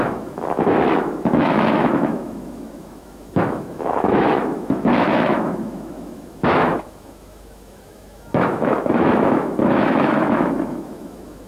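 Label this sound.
fireworks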